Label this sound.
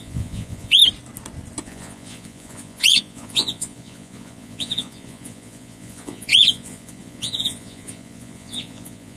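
canary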